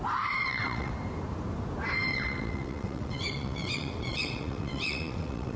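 Red fox screaming: a loud, hoarse, arching call about a third of a second in and a shorter one about two seconds in, then four short, higher calls in quick succession.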